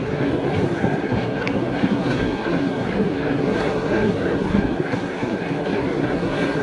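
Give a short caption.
Steady wash of ocean surf mixed with wind buffeting the microphone.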